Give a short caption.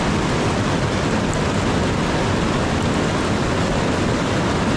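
Steady rain, a continuous even hiss with a few faint ticks.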